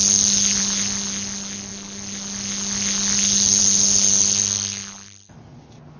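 Loud electric buzzing hum: a steady high whine over a low mains-like hum, swelling and fading twice before cutting off sharply about five seconds in. Faint low background noise follows.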